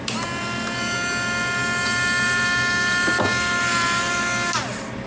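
Small electric motor on an RC crawler whining steadily for about four and a half seconds. It starts with a click, has a sharp tick partway through, and winds down falling in pitch at the end, in step with the model's snow plow blade being lowered.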